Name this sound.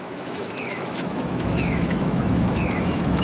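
chirp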